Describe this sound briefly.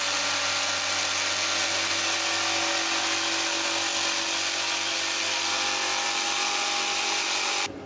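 Protool JSP 120 E jigsaw cutting through 18 mm dry plywood with a clean-cut blade and the pendulum action switched off.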